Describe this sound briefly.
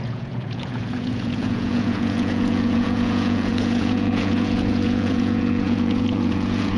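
Engine droning steadily over open water.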